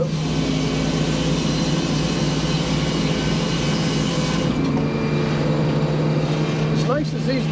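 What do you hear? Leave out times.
Edmiston hydraulic circular sawmill running, its large circular blade sawing a black locust log into boards. A steady low drone runs underneath.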